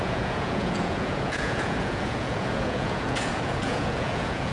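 Steady background noise of a large airport terminal hall, with three sharp clicks: one about one and a half seconds in and two close together a little past three seconds.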